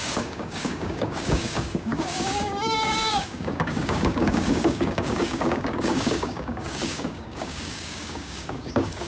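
Long-handled grass broom swishing over wooden planks in repeated strokes, with a goat bleating once about two and a half seconds in.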